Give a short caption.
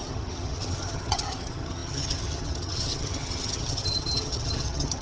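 Small corn cakes frying in oil on an electric griddle, a steady sizzling hiss, with a few light clicks.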